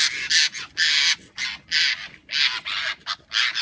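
Arctic foxes screaming at each other in a fight: a rapid string of short, harsh calls, about two a second.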